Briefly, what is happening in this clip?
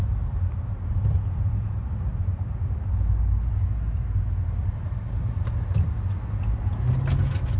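Steady low road rumble inside a car's cabin while it drives in freeway traffic.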